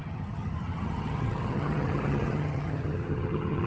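Car engine and road noise: a steady low engine hum that grows gradually louder.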